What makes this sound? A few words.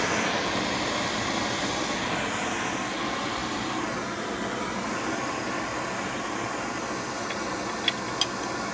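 gas torch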